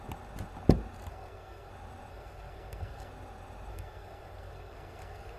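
Steady low electrical hum with a few light clicks and one sharp knock about half a second in.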